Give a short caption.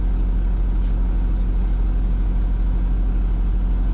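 Semi truck's diesel engine running steadily, heard from inside the cab.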